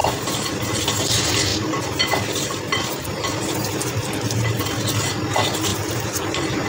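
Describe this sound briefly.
Fingers rubbing oil around the inside of a glass bowl: faint rubbing with scattered light taps and clicks against the glass.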